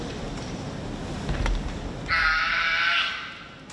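A young karateka's kiai during a Shito-ryu kata: one high shout held for about a second, starting a little past halfway, with a sharp click shortly before it.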